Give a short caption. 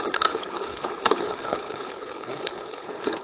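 Mountain bike climbing slowly on a dirt and rock trail, heard through a Garmin VIRB Elite action camera mounted on the bike: a steady noise of tyres on the trail and the moving bike, with frequent sharp clicks and knocks throughout.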